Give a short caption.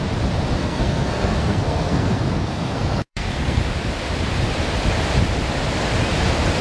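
Surf washing onto a sandy beach, with wind buffeting the microphone in a heavy low rumble. The sound is broken by about six brief silent gaps.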